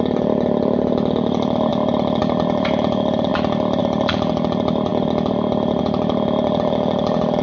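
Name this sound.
chainsaw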